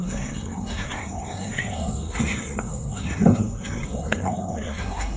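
Garden ambience: a steady high insect drone with scattered short bird chirps. A brief knock about three and a half seconds in.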